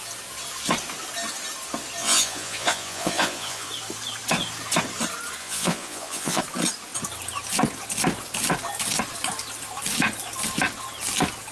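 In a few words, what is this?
knocking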